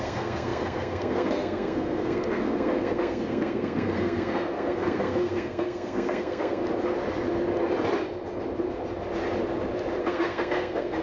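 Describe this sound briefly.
Amtrak Regional electric passenger train running at speed, heard from on board at the rear of the train.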